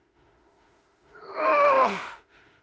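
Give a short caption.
A man's forceful, rapid breaths of exertion during heavy hack squat reps.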